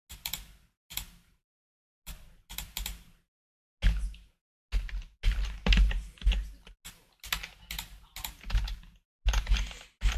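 Computer keyboard typing in irregular bursts of keystrokes, with dead silence between the bursts.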